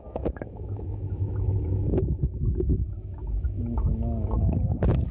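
Muffled low rumbling with scattered knocks and clicks, and a brief muffled wavering tone about four seconds in; it cuts off suddenly near the end.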